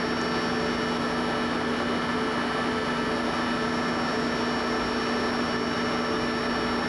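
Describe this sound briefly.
Harrison V390 tool-room lathe, with an inverter-driven variable-speed spindle, running steadily under power cross feed: an even mechanical hum with a constant whine.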